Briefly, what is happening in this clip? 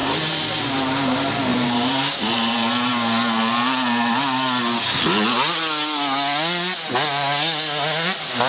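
Dirt bike engines revving hard as riders pass one after another on a loose dirt trail.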